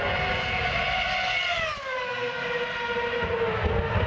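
Ferrari F10 Formula 1 car's high-revving 2.4-litre V8 engine running at high revs as the car passes. Its shrill note drops sharply in pitch about halfway through, then carries on at a lower pitch.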